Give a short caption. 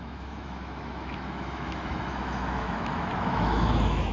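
Two cars passing close by one after the other on a narrow road: a dark Audi saloon.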